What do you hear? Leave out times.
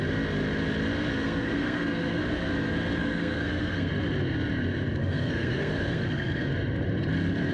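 Dirt modified race car engine at racing speed on a dirt oval, loud throughout, its revs rising and falling again and again as the throttle comes on and off.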